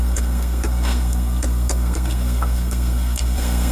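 Light, irregular ticks and scratches, about two or three a second, of a thin pointed tool picking at the edge of a warranty sticker on a PlayStation 3 Phat's plastic casing, with a few quick scrapes near the end as the sticker starts to lift. A low steady hum lies underneath.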